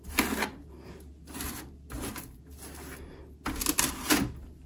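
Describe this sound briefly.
A metal spoon scraping and pressing damp Excavator clay through wire mesh.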